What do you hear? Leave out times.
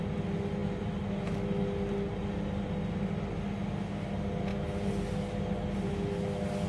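Steady machine hum with a few steady tones, unchanging throughout.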